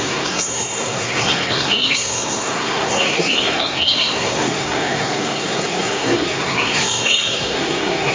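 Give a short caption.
Blue-crowned hanging parrot calling.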